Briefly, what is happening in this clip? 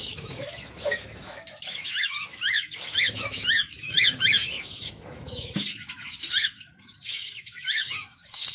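Budgerigar chirping and chattering in quick, repeated short calls.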